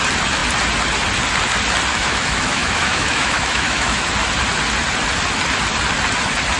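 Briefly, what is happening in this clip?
Steady rain falling on a vegetable garden: an even hiss of drops that keeps up without a break.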